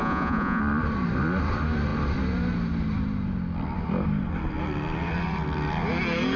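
2021 Honda CRF250R's single-cylinder four-stroke engine revving hard and dropping back again and again as the rider accelerates and shifts on dirt, climbing in pitch once more near the end.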